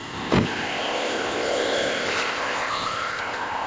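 A sharp knock about half a second in, then the steady noise of a car on the road, swelling slightly and easing off as it goes by.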